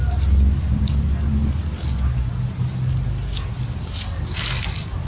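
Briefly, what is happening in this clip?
A small dog chewing and crunching on fish.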